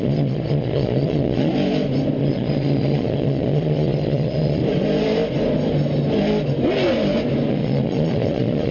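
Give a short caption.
Stock car V8 engines at racing speed, heard close up from the race car's rear bumper.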